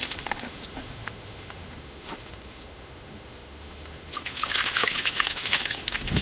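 Shallow muddy water splashing and sloshing as hands grab at Clarias catfish in a ditch. Small scattered splashes and drips come first. About four seconds in, a louder burst of splashing and churning water begins.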